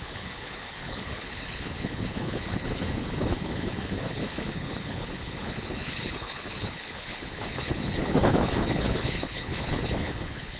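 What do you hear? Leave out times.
An 1860s open-cab steam locomotive pulling a train away from the station.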